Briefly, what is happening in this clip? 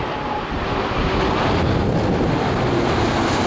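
Airbus A330-200 jet airliner on final approach passing low overhead with its landing gear down.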